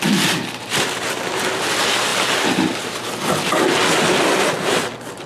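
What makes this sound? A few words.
packing paper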